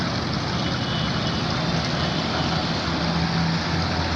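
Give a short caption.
Steady low hum of running engines, like a crane or heavy vehicle idling, under a constant outdoor noise.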